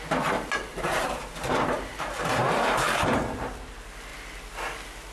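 Handling noises: a few sharp clicks early on, then a rustling hiss lasting about a second, as a loaded serving plate is moved about over the grill.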